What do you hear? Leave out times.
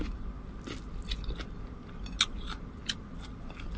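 Close-up mouth sounds of someone eating chicken biryani with fried chicken: chewing and lip smacking, heard as a run of small sharp clicks.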